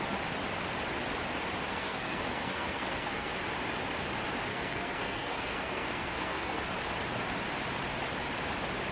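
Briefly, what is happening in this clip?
Water rushing steadily over a rock slab at a small waterfall, an even hiss with no breaks.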